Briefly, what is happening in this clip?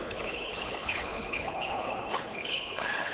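Badminton play on an indoor court.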